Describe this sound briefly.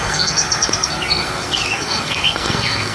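Small songbirds chirping, many short high notes in quick runs, over a faint steady background hiss.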